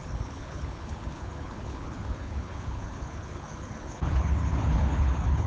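Seaside outdoor ambience: insects chirring in one steady high trill over a faint hiss. A low rumble, like wind on the microphone, comes in suddenly about three and a half seconds in.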